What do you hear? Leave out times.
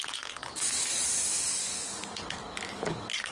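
Plasti-kote gloss aerosol spray paint can hissing in three separate bursts as a coat of paint goes on. Short clicky rattles fill the gaps between bursts.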